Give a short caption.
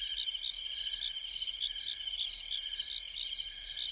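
Insects chirping in a steady chorus of fast pulsing trills.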